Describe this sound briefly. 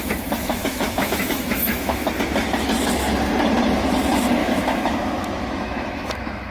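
Network Rail's 'Flying Banana' measurement train, a Class 43 diesel power car at each end with Mark 3 coaches between, approaching and passing at speed.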